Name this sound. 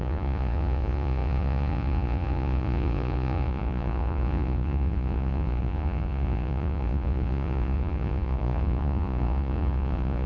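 motorcycle engine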